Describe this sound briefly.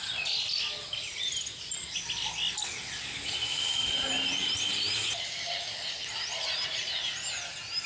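Several small birds chirping and calling, with many short high chirps throughout.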